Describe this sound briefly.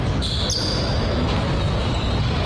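Basketball dribbled on a hardwood gym floor, with sneaker squeaks and voices echoing in a large hall.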